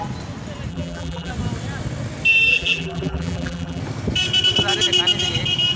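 Vehicle horns honking in street traffic over a steady road rumble: a short, loud toot about two and a half seconds in, then a longer horn from about four seconds in to the end.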